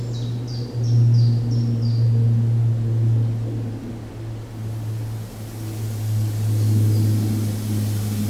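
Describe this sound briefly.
A low, steady humming drone that slowly steps down in pitch.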